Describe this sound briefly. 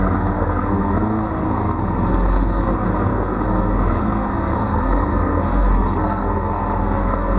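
Steady whirr of a DJI Phantom quadcopter's motors and propellers, picked up by the GoPro camera it carries, with wind rumbling on the microphone.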